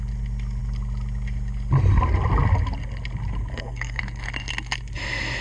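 Scuba regulator breathing underwater over a steady low hum. About one and a half seconds in, an exhale sends out a rumbling gush of bubbles for about a second, followed by crackling and popping as they rise. Near the end comes the short hiss of the next inhale.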